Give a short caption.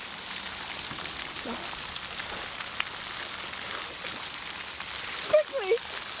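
Floating pond fountain spraying.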